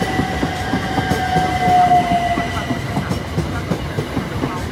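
A c2c Class 357 Electrostar electric multiple unit passing close by, its wheels knocking steadily over the rail joints. A steady whine sits over the knocking and sags slightly in pitch over the first three seconds.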